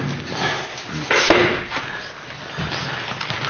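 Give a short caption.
Golden retriever puppies scuffling over a wooden-backed brush on a wooden floor: scattered knocks, scrapes and paw taps.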